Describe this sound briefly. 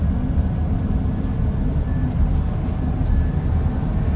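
Inside the lower deck of an Enviro400EV battery-electric double-decker bus on the move: a steady road and tyre rumble with faint whining tones that drift a little in pitch.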